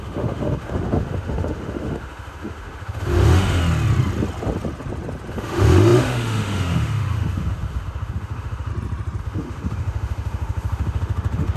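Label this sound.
motorcycle engine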